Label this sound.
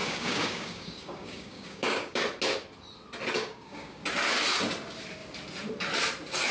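mortar scraping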